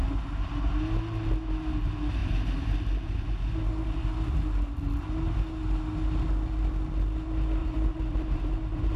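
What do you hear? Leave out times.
Personal watercraft engine running at speed with wind and water rushing.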